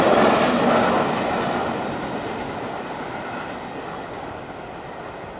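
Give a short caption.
Freight train cars rolling on the rails, a steady rumble of wheels on track that fades away as the train moves off.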